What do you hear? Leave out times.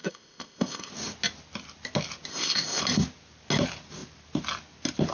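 A knife stirring a thick mixture of glue and baking soda in a bowl.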